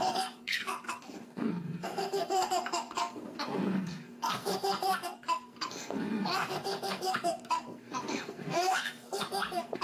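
A baby laughing hard again and again, in short bursts of laughter with brief pauses between them.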